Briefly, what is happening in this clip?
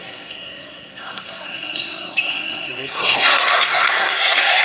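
Badminton rally in a large hall: sharp racket strikes on the shuttlecock and shoe squeaks on the court floor, with echo.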